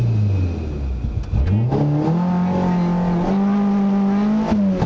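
Toyota Celica Turbo 4WD rally car's turbocharged four-cylinder engine, heard from inside the cabin. The revs fall back at the start line, then the car launches about one and a half seconds in and pulls hard through the gears, the pitch dropping at each upshift.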